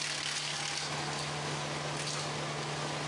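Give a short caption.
Wood chipper chipping leafy tree branches.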